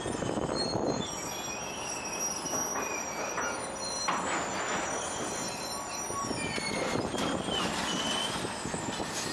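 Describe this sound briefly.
Scrap metal being handled by a material handler's orange-peel grapple and fed to a shredder: continuous clattering and screeching of metal on metal with many high squeals.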